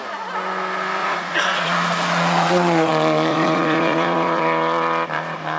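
A historic rally car's engine is running hard at high revs as the car approaches. A rush of tyre noise comes in about a second in, then the engine note holds steady until it drops off abruptly near the end.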